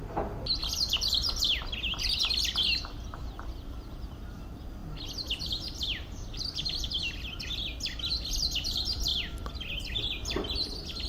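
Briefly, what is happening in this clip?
Black-throated grosbeaks (bico-de-pimenta) singing: four bouts of quick, high, down-slurred notes repeated in phrases, with short pauses between the bouts.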